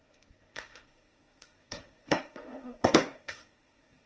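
Scissors snipping sewing thread, then a scattered run of small sharp clicks and taps from handling at a desk, the loudest about three seconds in as the scissors are set down.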